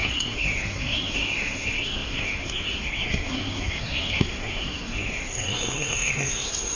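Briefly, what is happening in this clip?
Woodland songbirds singing.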